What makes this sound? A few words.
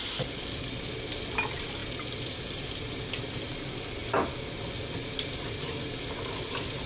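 sauce cooking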